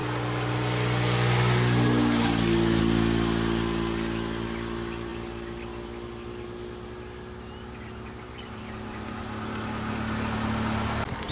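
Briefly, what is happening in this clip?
A motor vehicle's engine driving past on the road.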